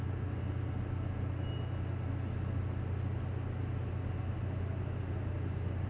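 Steady low drone of a supply boat's machinery and ventilation heard on the bridge, an unbroken hum with a rushing hiss over it.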